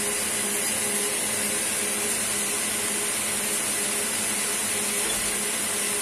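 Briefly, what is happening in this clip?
Stepper motor driving a multichannel DG peristaltic pump head, running steadily: a constant hum with a faint high whine.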